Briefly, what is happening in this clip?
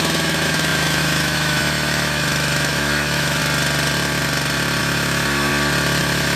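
Portable fire pump engine running hard right after being started.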